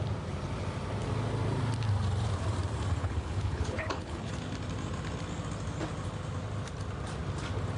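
A steady low engine rumble, like a motor idling, with light crinkling and clicking of banknotes and plastic being handled in the second half.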